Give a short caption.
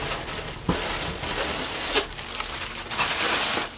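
Cardboard packaging and plastic bags being handled and rustled while toys are taken out of a box, with small clicks and knocks from plastic toy parts.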